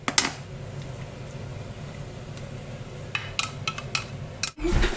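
Fish and peppers sizzling in a red-hot pan, a steady hiss with a few sharp clicks of a utensil against the pan, then a louder dull knock near the end.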